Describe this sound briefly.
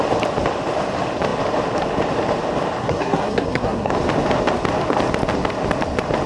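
Golf cart driving over a gravel road: tyres crunching and popping on loose stones, the cart rattling over bumps, with a steady motor hum underneath.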